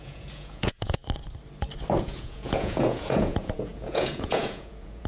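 Feeder fishing rod sections knocking and clattering against a cardboard box and each other as they are handled and laid down. There are two sharp knocks about half a second in, then a run of irregular clatters and rustles.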